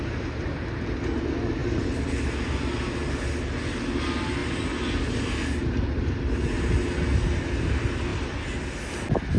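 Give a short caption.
A steady low engine rumble throughout.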